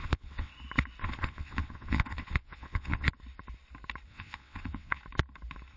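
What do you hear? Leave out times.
Downhill mountain bike descending a rough dirt trail: continuous rattling and knocking of the bike and the mounted camera over bumps, with a heavy low rumble.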